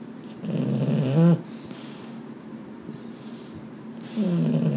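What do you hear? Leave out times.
A Boston terrier snoring as it dozes.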